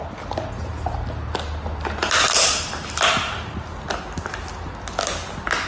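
Pit bull chewing and crunching its food: irregular crunches and clicks, loudest about two seconds in and again a second later.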